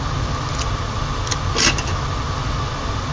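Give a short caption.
Small scissors snipping sticker paper.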